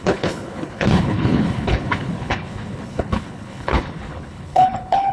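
Aerial fireworks shells bursting: a series of sharp bangs spaced about half a second to a second apart, the loudest about a second in with a rumbling echo trailing after it.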